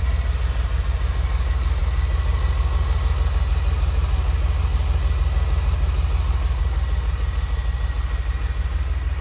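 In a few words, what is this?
car engine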